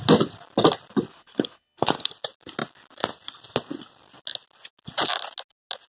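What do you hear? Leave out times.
Scattered light clicks, knocks and scrapes of handling, as power tools and their cords are shifted about on a wooden floor. No tool is running.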